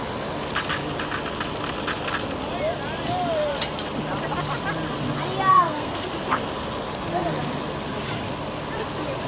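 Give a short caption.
A fully involved school bus fire being hosed down, over the steady hum of fire engines pumping water. Sharp pops and cracks come from the fire every so often, and distant voices call out now and then.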